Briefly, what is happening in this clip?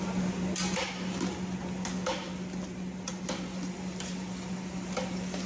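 Fried potato cubes slide from a steel hotel pan into a large steel stockpot of curry sauce and are stirred in with a long steel ladle, giving occasional scrapes and clanks of metal on metal.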